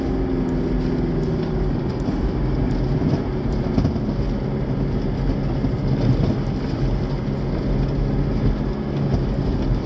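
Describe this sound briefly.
Vehicle engine running under steady load and tyres rolling over a rough gravel road, heard from inside the cab, with the engine note rising and falling gently.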